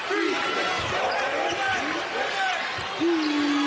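Arena sound of a college basketball game in play: sneakers squeaking on the hardwood court and a ball being dribbled, over crowd noise. About three seconds in, a steady low held tone begins and carries on.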